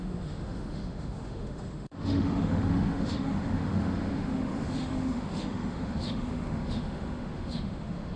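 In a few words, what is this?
bird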